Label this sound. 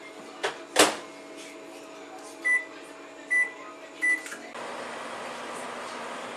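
microwave oven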